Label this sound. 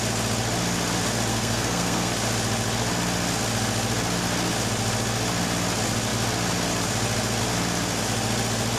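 machine drone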